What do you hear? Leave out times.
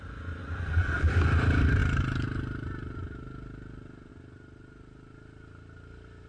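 A motor vehicle passing by, heard from ground level.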